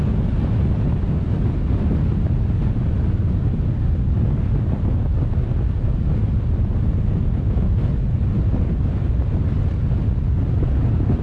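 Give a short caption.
Steady wind and road noise from a car driving at speed, an even, low-heavy rush with no separate events.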